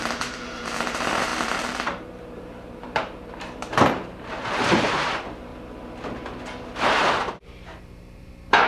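Arc welder tack-welding a corner of a steel frame: a crackling hiss lasting about two seconds, then a few shorter bursts of noise, and a sharp metallic knock near the end.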